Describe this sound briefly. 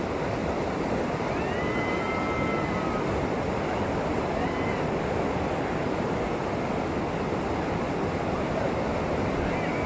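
Whitewater rapids rushing steadily over rock in an even, unbroken roar of water.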